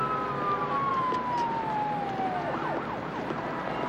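An emergency-vehicle siren wailing over a low street rumble: one long tone sliding slowly down and stopping just under three seconds in, then a few quick up-and-down sweeps.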